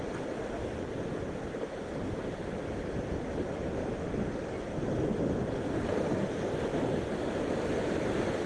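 Whitewater river rapids rushing and churning around an inflatable raft, a steady dense rush of water mixed with wind buffeting the microphone, a little louder in the second half.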